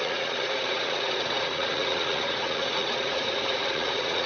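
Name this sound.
milling machine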